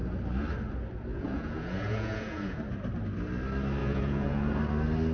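A small motorbike engine revving up and down, then running at a steady pitch and growing a little louder as it comes close.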